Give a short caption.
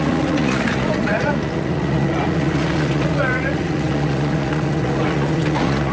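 Steady drone of a fishing trawler's engine and deck hydraulics, several steady tones held throughout, while the net is hauled aboard. Scattered knocks and rattles.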